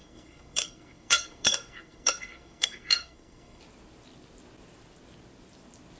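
A spoon clinking against a glass mixing bowl and a cast iron skillet while scraping wet cornbread dressing out of the bowl. There are about seven sharp clinks over the first three seconds.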